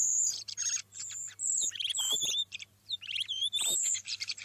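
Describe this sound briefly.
Redwing thrushes calling and singing: fast, near-continuous high chirps and twitters with repeated falling runs of notes. It is a hunting lure call made by layering three redwing recordings together.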